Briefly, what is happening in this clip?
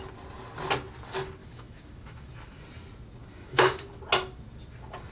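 HFS heavy-duty steel guillotine paper cutter being worked through a stack of notepads: the lever and blade are pulled down through the paper with a couple of soft knocks.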